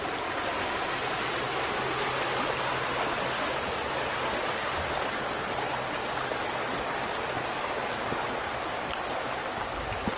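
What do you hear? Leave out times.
Dry leaf litter crackling and rustling in irregular spurts as a hand digs at the base of a clump of wild onion grass.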